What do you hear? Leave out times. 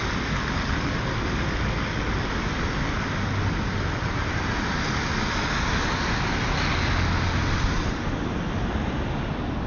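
Heavy rain on a city street with traffic: a steady hiss of rain and wet road over a low traffic rumble.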